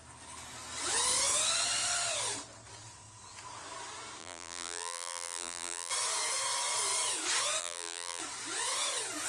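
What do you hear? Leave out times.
Electric RC truck motors whining, the pitch rising and falling over and over as the throttle is worked, over the hiss of tyres spraying through shallow water. The sound drops away briefly a few times as the trucks let off.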